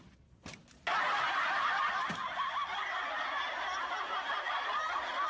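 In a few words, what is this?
laughter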